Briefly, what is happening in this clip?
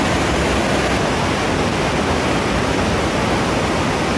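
Steady rushing of a fast mountain river running over rapids. The sound steps up in level a few times.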